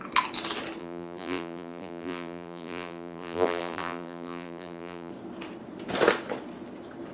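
Crunchy corn tortilla chip bitten and chewed close up: a handful of sharp crunches spaced a second or more apart, over a faint steady hum.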